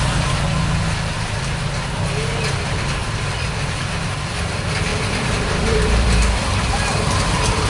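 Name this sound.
traffic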